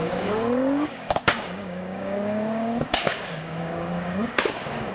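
Car engine accelerating hard through the gears: its note climbs in pitch three times, each upshift marked by a sharp crack, then fades away near the end.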